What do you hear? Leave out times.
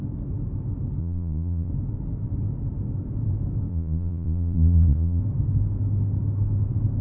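Inside the cabin of a 2020 Maserati Levante GranSport cruising, its twin-turbo V6 humming under steady road and tyre rumble, heard through in-ear binaural microphones.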